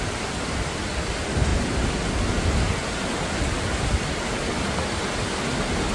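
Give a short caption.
Steady typhoon rain falling, heard as an even hiss.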